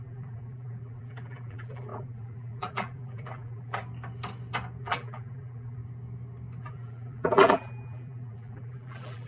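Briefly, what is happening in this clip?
Clicks and knocks of a wood lathe being set up by hand.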